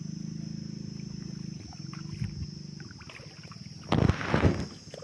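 Water splashing and streaming as a wet cast net is hauled up out of the water, about three and a half seconds in, over a steady low droning hum and a thin, steady high-pitched whine.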